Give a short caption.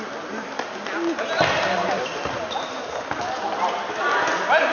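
Futsal game in a sports hall: the ball is kicked and bounces on the hall floor again and again, among loud, indistinct shouts from players and spectators that come in bursts several times.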